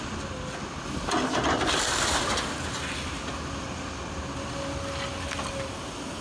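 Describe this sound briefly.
Komatsu excavator's diesel engine running while its bucket tears into a house.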